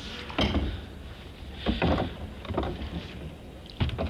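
Wooden oar of a Venetian rowing boat knocking in its forcola oarlock through the strokes: several short, irregularly spaced knocks over a low steady background.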